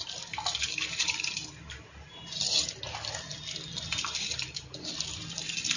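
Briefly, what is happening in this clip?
Dry basmati rice poured off a steel plate into a pot of boiling water: several rushes of grains sliding off the metal and splashing into the water, the last one the loudest.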